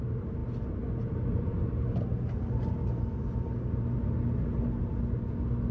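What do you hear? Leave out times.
Cabin noise of a 700 Series Shinkansen train running at speed: a loud, steady low rumble with a faint high whine above it and a few light clicks.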